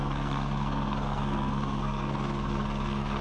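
Helicopter running steadily on the pad: an even engine and rotor drone with a held hum underneath.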